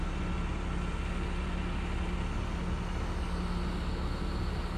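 Heavy diesel truck engine running steadily under load, a constant low drone with no change in pitch.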